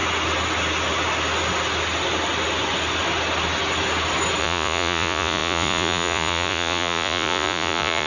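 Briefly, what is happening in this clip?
Steady engine drone and road noise heard from inside the cab of an MSRTC bus as it drives on a wet road.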